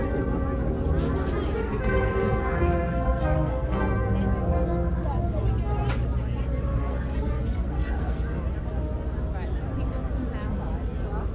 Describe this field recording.
Walking past the band stand ... open lavalier mics clipped to baseball cap ...